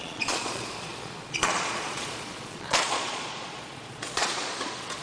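Badminton rackets striking a shuttlecock in a rally, four sharp hits about a second and a half apart, the third the loudest, each echoing in a large sports hall.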